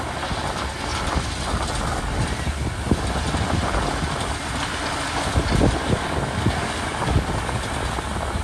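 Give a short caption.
Komatsu D61PX crawler bulldozer's diesel engine running steadily under load, with a few sharp clanks from the machine now and then.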